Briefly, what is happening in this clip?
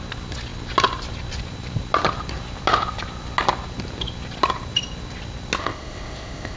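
Pickleball rally.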